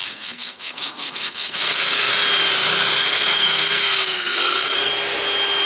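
Quick back-and-forth scrubbing strokes on a metal coolant pipe held in a vise, about four to five a second. About one and a half seconds in, a cordless drill starts spinning a brush attachment inside a pipe, a steady whirring scour that eases off a little near the end.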